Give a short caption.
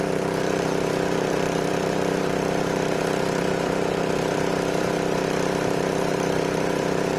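Small engine-driven water pump running steadily at a constant speed while pumping out a flooded basement.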